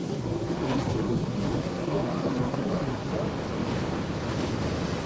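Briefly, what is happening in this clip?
Ocean waves breaking in the shorebreak, a continuous wash of surf with wind noise on the microphone.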